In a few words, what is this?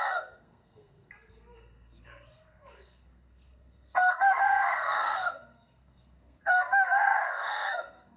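rooster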